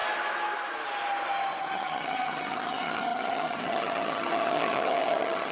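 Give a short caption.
Airbus A310 airliner on final approach with its landing gear down, its jet engines running with a loud steady rush and a whine that slowly falls in pitch as it passes.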